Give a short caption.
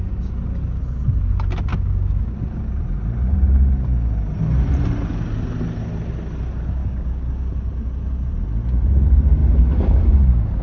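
Car engine under way on an unpaved forest road, its note rising and falling again and again as it accelerates and changes gear, over a deep rumble.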